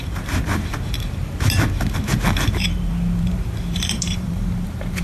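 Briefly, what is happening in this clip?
Serrated table knife sawing through a soft cat-paw-shaped pastry, with the knife and fork scraping and clicking against a ceramic plate.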